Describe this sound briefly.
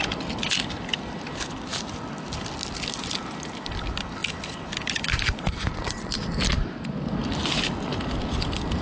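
Metal climbing hardware clinking and rope and pine bark scraping as a climber moves up the trunk.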